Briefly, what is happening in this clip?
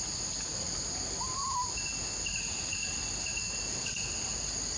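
Steady high-pitched drone of forest insects.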